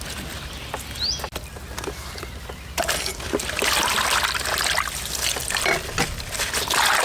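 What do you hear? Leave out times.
Water splashing and sloshing in a steel basin as hands rub and rinse cut napa cabbage leaves.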